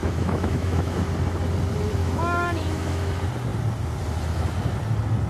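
Motorbike engine running steadily while riding, with wind buffeting the microphone.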